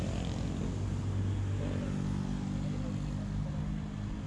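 Road traffic: a motor vehicle's engine running with a steady low hum.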